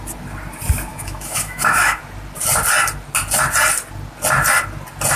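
Kitchen knife slicing long thin green peppers into rings on a wooden cutting board, in short quick runs of cuts about once a second, starting about half a second in.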